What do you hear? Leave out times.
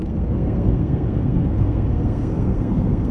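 Steady road and engine noise of a car driving on a paved highway, heard from inside the moving car.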